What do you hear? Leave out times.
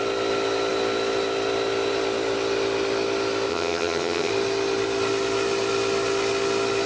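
Air compressor running steadily, with compressed air hissing through a coiled hose into a large inflatable pool float as it fills.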